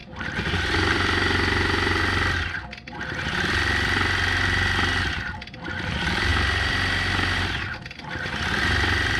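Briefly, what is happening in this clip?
Gammill Statler longarm quilting machine stitching an all-over pattern.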